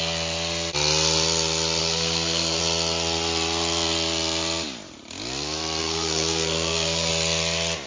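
Engine of a gas-powered Stihl KombiSystem pole trimmer running at high revs while cutting back hydrangea stems. The throttle is let off twice, about four and a half seconds in and near the end: the revs drop sharply, then climb back.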